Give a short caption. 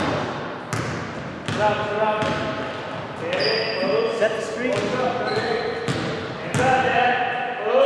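A basketball bouncing on a hardwood gym floor, a series of irregular sharp bounces during play, with players' voices calling out. It all echoes in the large gym.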